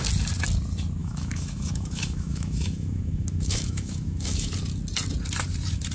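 Dry twigs and sticks clicking and crackling as they are laid over smouldering embers to start a campfire, with a steady low rumble of wind on the microphone underneath.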